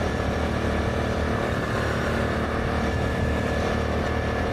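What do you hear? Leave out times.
ATV engine running steadily at cruising speed on the road.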